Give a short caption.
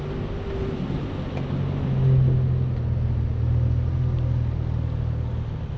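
Chevrolet Colorado ZR2 pickup crawling up a rough dirt trail, heard from inside the cab: a steady low engine and drivetrain drone.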